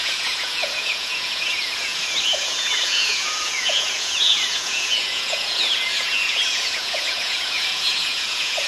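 Forest ambience: many birds chirping in short, falling notes over a steady high insect hum, with a short low call repeating roughly once a second.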